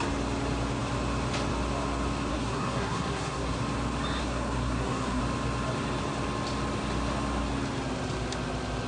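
Steady drone of running heavy machinery, with a hum tone that stops about eight seconds in, and a few faint clicks.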